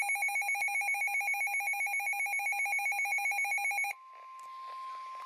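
Midland NOAA weather radio's alert alarm: a loud, rapidly warbling two-tone siren that cuts off about four seconds in. The steady single-pitched tone of the National Weather Service's warning alarm then follows over faint static, signalling an incoming severe thunderstorm warning.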